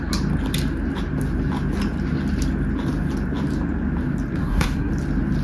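Close-up eating sounds: fingers squishing and mixing rice into wet pan eromba (taro mash), with closed-mouth chewing. Irregular soft clicks and squelches come several times a second, with a sharper click about four and a half seconds in.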